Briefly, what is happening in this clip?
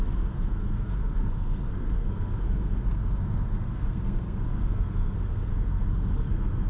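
Inside the cabin of a Renault Laguna II with a 1.8-litre 16-valve four-cylinder petrol engine cruising at steady speed: a constant low engine hum mixed with tyre and road noise.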